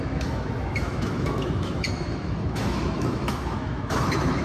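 Badminton rally: rackets striking the shuttlecock in sharp cracks about once a second, the loudest about one and a half seconds in, with the echo of a large sports hall.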